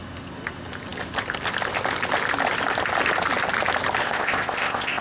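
Crowd applauding: a dense patter of many hand claps that swells about a second in and dies away near the end.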